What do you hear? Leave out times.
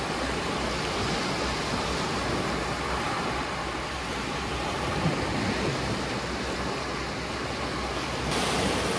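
Small waves breaking and washing up a sandy beach in a steady rush of surf.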